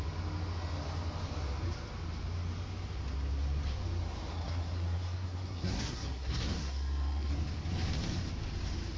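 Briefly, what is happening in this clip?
Diesel engine of a Plaxton President double-decker bus heard from on board, running with its pitch rising and falling as the bus drives.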